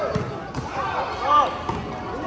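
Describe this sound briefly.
Volleyball being struck during a children's rally, a few sharp hits, with young players' voices shouting calls throughout.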